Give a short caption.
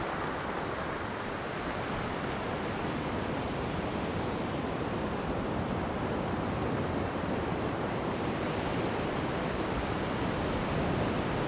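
Ocean surf.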